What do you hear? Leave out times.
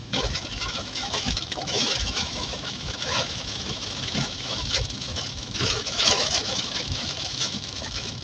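Rain pattering on a car's windshield and roof during a thunderstorm, heard from inside the moving car's cabin. It swells louder several times.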